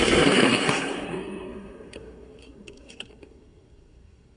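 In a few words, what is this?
rifle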